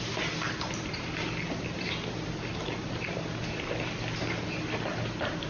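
A person chewing food close to the microphone, with many small, irregular wet clicks from the mouth.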